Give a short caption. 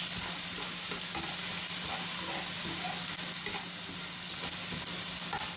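Chopped onion and garlic sizzling in hot oil in a stainless steel frying pan, being sautéed until brown.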